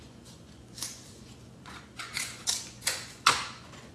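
Sheets of cardstock crackling and rustling in several short, crisp bursts as they are pressed and smoothed flat by hand over taped seams.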